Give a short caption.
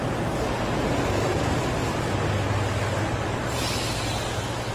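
Mexico City Metro train at the platform with its doors shut, giving a steady low hum.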